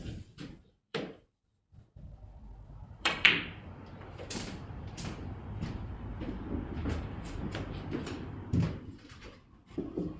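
Snooker balls being played: a few sharp clicks of cue on cue ball and ball on ball in the first second or so, then a louder knock with a short ring about three and a half seconds in, followed by a run of lighter clicks and knocks.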